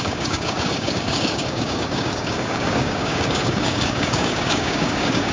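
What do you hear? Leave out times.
Single-cylinder diesel engine of a two-wheel hand tractor running steadily while pulling a load along a rough dirt track.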